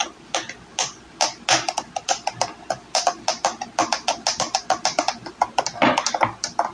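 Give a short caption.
A spoon stirring a drink in a tall drinking glass, clinking quickly and repeatedly against the glass's sides.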